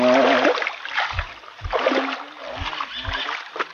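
Water splashing as legs wade through a shallow, rocky river, with short bursts of a person's voice near the start and again partway through, and a few low thumps in the middle.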